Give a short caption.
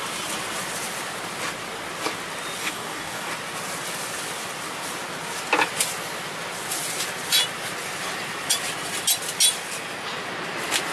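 A knife tapping and knocking on a plastic cutting board as strawberries are sliced.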